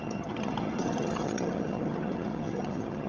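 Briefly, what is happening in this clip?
Small clicks and knocks of a Boss PH-3 guitar effects pedal being taken apart by hand with pliers.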